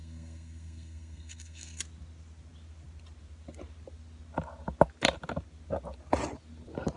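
Handling noise among dry banana leaves: a few faint clicks about one and a half seconds in, then an irregular cluster of sharp clicks, scrapes and rustles in the second half, over a faint steady low hum.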